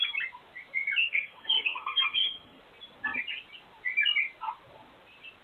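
White-eared bulbuls chirping in quick bursts of short notes, each burst under a second long, separated by brief pauses.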